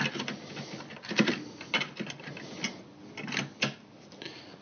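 Plastic cover being fitted onto an Intervolt DCC Pro DC-DC charger by hand: a scattered run of light plastic clicks and knocks, about seven over the first four seconds.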